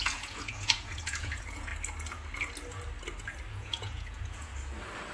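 Raw chicken feet being washed in a stainless steel bowl: a short splash of running water at the start, then scattered drips and small wet clicks.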